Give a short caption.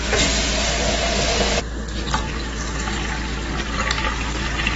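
Water poured into a stainless steel bowl of broken wheat and lentils to wash and soak them.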